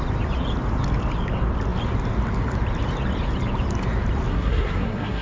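Shallow river water sloshing and trickling around the legs of people wading slowly, under a steady low rumble.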